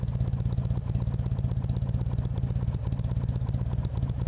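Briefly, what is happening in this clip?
Harley-Davidson Ultra Classic's Fuel Moto 107-cubic-inch V-twin, with Wood TW-555 cams and a Jackpot 2-1-2 exhaust with 3.5-inch slip-on mufflers, idling steadily, heard from behind at the mufflers.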